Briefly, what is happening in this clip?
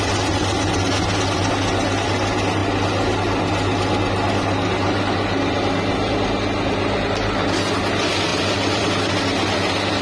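Electric meat grinder running steadily with a constant low hum, its auger grinding Oreo cookies and pushing the crumbs out through the cutting plate.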